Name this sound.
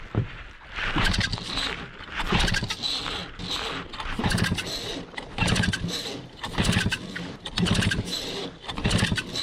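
pull starter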